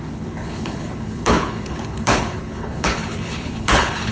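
Hardcover picture book being handled on a stone countertop while its pages are turned: four light knocks, about one every 0.8 seconds.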